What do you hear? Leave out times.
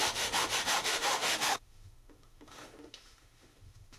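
Hand saws rip-cutting hardwood tenon cheeks with rapid, even strokes. First a brass-backed Western backsaw.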